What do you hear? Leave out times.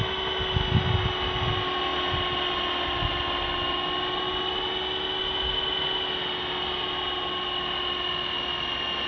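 FX052 4-channel electric RC helicopter in flight: a steady high whine from its electric motor and rotor, the pitch wavering slightly up and down. A few low thumps sound under it.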